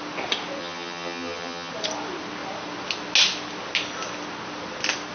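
Crab leg shell being cracked and snapped apart by hand: a string of short sharp cracks, the loudest about three and a half seconds in.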